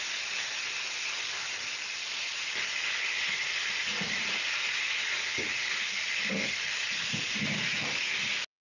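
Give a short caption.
Fish frying in hot oil in a frying pan: a steady sizzle.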